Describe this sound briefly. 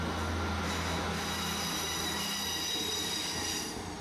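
Class 158 diesel multiple unit pulling away round a curve. Its wheels squeal against the rails in high, steady tones that fade and return several times, over the low hum of its diesel engines.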